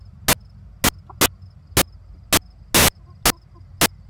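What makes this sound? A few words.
cricket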